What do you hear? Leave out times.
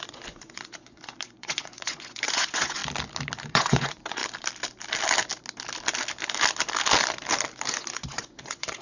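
Foil and clear plastic trading-card pack wrapping crinkling and tearing as the pack is opened and the cards are pulled out.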